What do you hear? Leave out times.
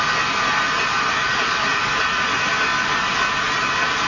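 Diamond wire saw cutting dry through a steel H-beam: a steady high whine over a hiss of the beaded wire grinding the steel.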